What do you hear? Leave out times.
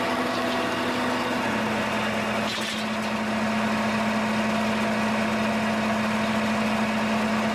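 Engine of a firewood processing machine running steadily.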